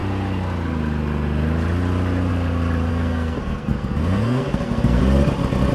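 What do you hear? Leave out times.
Small Suzuki 4x4's engine labouring up a rocky climb.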